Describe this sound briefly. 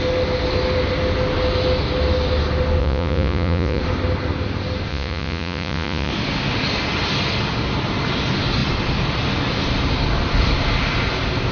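Jet aircraft running on the airport ramp.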